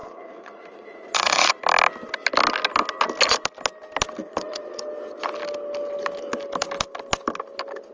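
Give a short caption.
Irregular knocks, clicks and rattles, the kind made by handling wooden tongue-and-groove wall boards and fitting them into place, with a few louder knocks among them.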